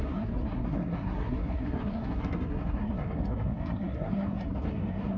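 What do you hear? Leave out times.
Subaru Impreza N11 rally car's turbocharged flat-four engine at high revs, heard from inside the cabin, the engine note stepping up and down again and again as the car is driven hard through gears, over a dense low rumble and scattered sharp clicks.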